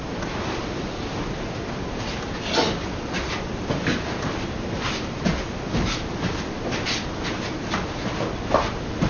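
Footsteps of shoes on a carpeted floor as a person walks around the room, soft steps about two a second that start about two seconds in, over a faint room hiss.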